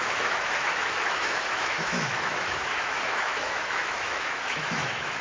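Congregation applauding steadily, the clapping easing off slowly towards the end, with a brief voice or two underneath.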